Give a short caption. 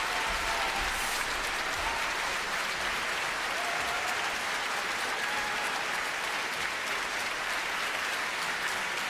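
Large audience applauding steadily.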